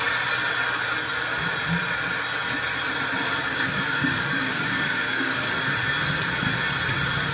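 A steady, even hissing noise that cuts in abruptly and stops abruptly about eight seconds later.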